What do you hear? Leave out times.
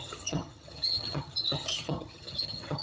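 The piston of a master cylinder for a 1995 Ford F150 being pushed in and let back out by hand during bench bleeding, giving irregular clicks and knocks with short high squeaks.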